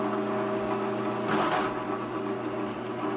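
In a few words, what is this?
drill press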